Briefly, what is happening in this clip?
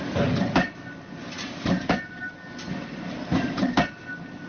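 Electro-hydraulic die forging hammer striking a red-hot stainless steel surgical scissors blank in a closed die: repeated heavy blows, often in quick groups of two or three, each with a short metallic ring, over a steady low machinery drone.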